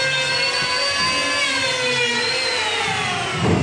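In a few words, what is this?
angle grinder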